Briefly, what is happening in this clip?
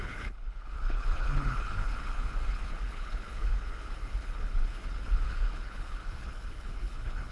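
Wind rumbling on the camera microphone over the sea lapping against shore rocks, steady throughout.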